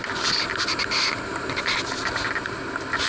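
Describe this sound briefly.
Scratchy handling noises with scattered small clicks.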